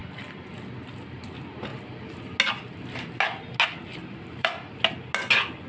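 A steel spoon stirring a chicken, onion and pepper filling in a frying pan, at first a soft steady stirring, then the spoon knocking against the pan about six times in the second half.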